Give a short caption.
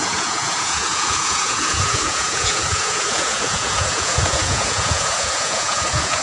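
Steady rush of water spouting from inlet pipes into a fish pond.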